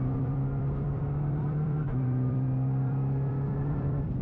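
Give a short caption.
Renault Clio Rally5's turbocharged 1.3-litre four-cylinder engine at full throttle, heard from inside the cabin.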